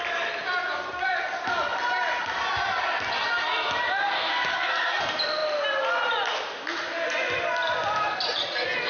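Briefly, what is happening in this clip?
Basketball game in a gymnasium: a ball bouncing on the hardwood floor amid players' and spectators' voices calling out, echoing in the large hall.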